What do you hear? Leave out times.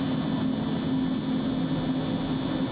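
MultiCam 5000 Series CNC router running with its spindle and dust extraction on, routing a sheet of plywood: a steady high whine over a low hum.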